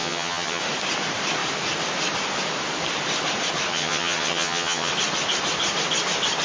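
Braided steel wire survival saw being worked back and forth across a dry log, making short rasping strokes about five a second that grow stronger about halfway through. The wire bites only weakly into the wood.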